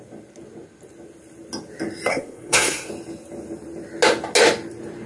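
A metal spoon clinking and scraping against steel vessels as a spoonful of sugar is scooped and added to the tea pot: a few light clinks from about one and a half seconds in, and two sharp ringing clinks near the end.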